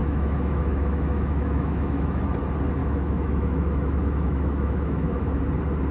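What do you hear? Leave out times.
Airbus A320 cabin noise in flight: the steady low drone of the jet engines and the air rushing past the fuselage, heard from inside the cabin.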